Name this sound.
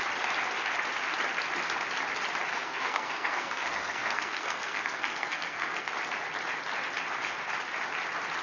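applause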